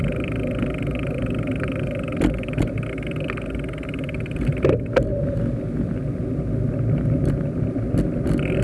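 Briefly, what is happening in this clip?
Steady low rumble of wind on the microphone and road noise from a bicycle in motion, with scattered knocks and rattles from bumps.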